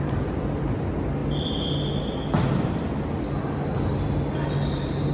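Volleyball serve in a gym: a short steady whistle blast, then a sharp slap of a hand striking the ball about two and a half seconds in, followed by several short sneaker squeaks on the hardwood court over a steady hall din.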